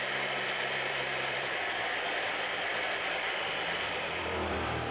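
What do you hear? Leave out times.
Electric rotary hammer drill running unloaded, switched on abruptly.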